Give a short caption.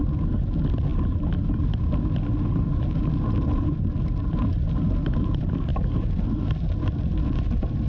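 Wind buffeting the microphone of a camera moving with a bicycle: a steady low rumble, with scattered faint clicks from the tyres on a dirt path.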